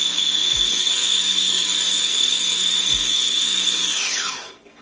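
Small electric food processor running steadily with a high motor whine as it blends a thick peanut ginger dressing. About four seconds in it is switched off and the whine falls away as the blade spins down, followed by a short clack at the very end.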